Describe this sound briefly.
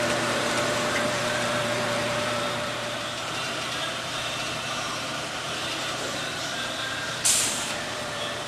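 Shanklin A-27A automatic shrink-packaging machine running.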